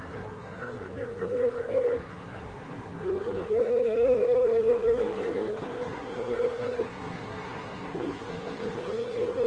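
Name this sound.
goose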